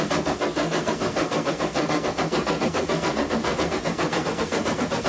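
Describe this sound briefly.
Narrow-gauge ÖBB class 298 steam locomotive working hard, its exhaust chuffing in an even rhythm that quickens.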